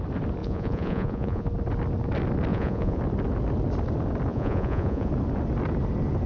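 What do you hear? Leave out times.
Wind buffeting the microphone and road rumble from a car driving along a paved mountain road, with many small clicks scattered through the steady noise.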